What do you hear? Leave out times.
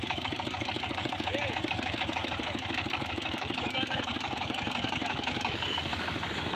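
Power tiller's single-cylinder diesel engine running steadily with a rapid, even knock as the machine drives along the road.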